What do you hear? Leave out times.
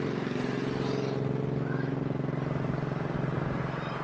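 Steady engine noise from a jet airliner taxiing on the runway, mixed with road traffic.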